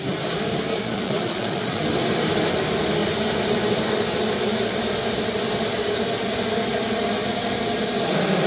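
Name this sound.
motocross bikes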